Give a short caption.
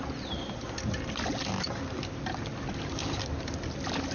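Small dinghy being rowed: water lapping and splashing at the oars.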